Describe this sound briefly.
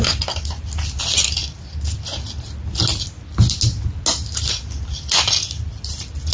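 Hand-handling of small craft decorations: irregular short rustles, crinkles and light clicks with quiet gaps between them.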